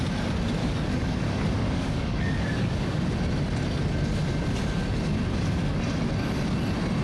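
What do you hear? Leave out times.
Empty coal cars of a freight train rolling steadily past: a continuous rumble of steel wheels on rail with clickety-clack over the joints and faint steady high ringing from the wheels.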